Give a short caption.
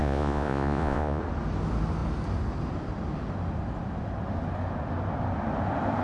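Diesel truck engines and road traffic passing close by: a Scania Super R440 lorry drives past first.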